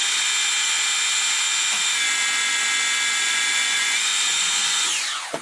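Metal lathe turning a mild steel bar with a carbide insert: a steady, high-pitched multi-tone whine from the spinning spindle during the cut. About five seconds in, the whine falls in pitch as the spindle slows, then cuts off abruptly.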